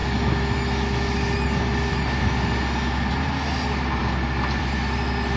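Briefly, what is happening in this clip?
Caterpillar 375-L hydraulic excavator's diesel engine running steadily with a deep rumble as the machine digs. A few sharp knocks, about three, come from the bucket working broken rock.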